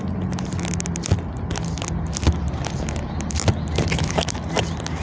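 A steady low hum runs under scattered sharp clicks and crackles, the sort of handling and rubbing noise a handheld smartphone's microphone picks up while it is carried and panned.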